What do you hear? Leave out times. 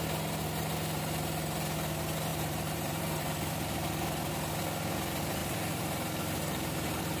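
Vertical band sawmill's blade running steadily through a large squared mahogany log, a constant cutting noise over a steady low motor hum.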